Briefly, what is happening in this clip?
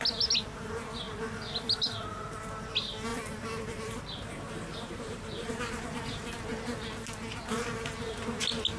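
Two-day-old chicks peeping: short, high cheeps, some single and some in quick runs of four or five, over a steady low buzzing hum.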